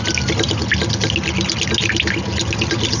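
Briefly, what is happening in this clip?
Eggs being beaten with chopsticks in a ceramic bowl: a quick run of light clicks and wet sloshing.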